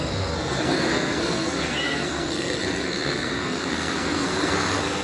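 A pack of motocross dirt bikes running together, their engines revving as they come off the start and accelerate down the straight.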